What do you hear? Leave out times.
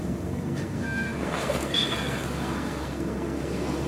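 Rushing water and spray from a dolphin towing a swimmer through a lagoon, with wind on the microphone.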